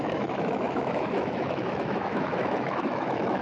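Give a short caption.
Steady rush of airflow buffeting a camera microphone on the wing tip of a Cessna 210 in flight, with the low, even drone of the aircraft's engine and propeller underneath.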